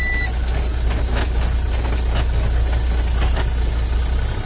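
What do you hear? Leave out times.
The Mercedes 12.8-litre inline-six diesel of a Sterling L9500 dump truck running, heard from inside the cab as a steady low rumble.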